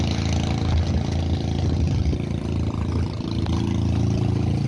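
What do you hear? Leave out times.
Boat engine running steadily, its pitch shifting a little in the later part.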